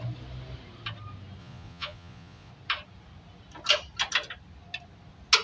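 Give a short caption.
Sharp metallic clicks and taps, singly and in short clusters at an uneven pace, from a ring spanner working the bolts of a steel radiator support panel.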